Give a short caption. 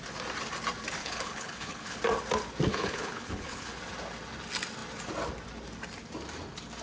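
Dried bay leaves rattling in a clear plastic spice container as they are shaken out by hand onto seasoned beef roasts, with scattered light taps and crinkles of the container.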